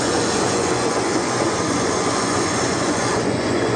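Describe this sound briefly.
Steam locomotive running, heard from the footplate: a steady rumble and clatter of the wheels and motion.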